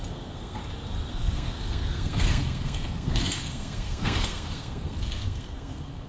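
Inside a Mercedes-Benz Citaro G C2 articulated bus on the move: a steady low rumble from the drivetrain and road, with three short rattles of the body and fittings in the middle as it jolts.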